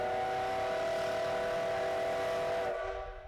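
Whistle of the steam locomotive C12 66, a C12-class tank engine, blowing one long blast: a chord of several steady tones over steam hiss, cutting off about two and a half seconds in. It is the departure signal.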